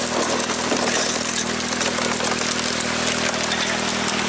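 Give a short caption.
Water rushing steadily through a mini highbanker's aluminium sluice runs, over the constant hum of an engine running at one speed.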